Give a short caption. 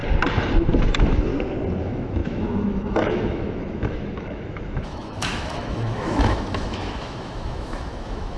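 Inline skate wheels rolling and striding on a rink floor with a low, uneven rumble. Sharp clacks and knocks from hockey sticks and the puck, some against the boards.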